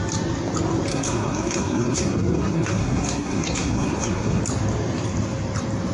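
Close-up chewing of soft beef rendang and rice, with irregular wet mouth clicks and smacks.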